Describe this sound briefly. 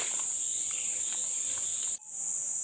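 A steady high-pitched chorus of insects shrilling without a break.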